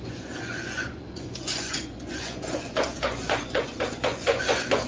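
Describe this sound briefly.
Metal spatulas scraping across the frozen steel cold plate of a rolled-ice-cream (stir-fried ice cream) machine.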